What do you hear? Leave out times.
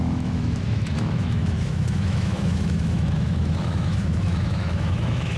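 An off-road vehicle's engine running steadily with a deep, constant rumble.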